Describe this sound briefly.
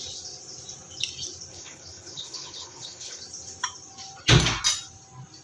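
Metal spoon scraping butter off into a bowl: faint small scrapes and squeaks.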